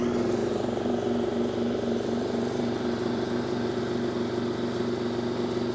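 Metabo HPT EC1315S "The Tank" 8-gallon, 1.5 hp oil-free air compressor starting up right at the outset and then running steadily, a constant pitched motor-and-pump hum under a broad rushing noise. It measures about 75 dB nearby, quite quiet for a machine of its size.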